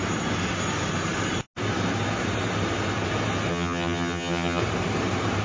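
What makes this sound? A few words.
aircraft engine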